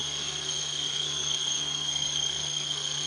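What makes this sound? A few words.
milling machine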